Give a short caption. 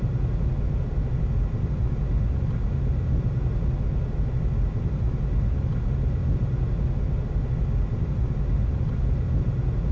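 Steady low rumble of a car driving, its road and engine noise heard from inside the cabin.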